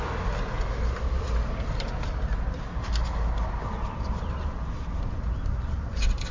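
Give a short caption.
Scattered sharp clicks and taps of metal hand tools: a socket, extension and nuts being handled and fitted at the breaker lugs, over a steady low outdoor rumble.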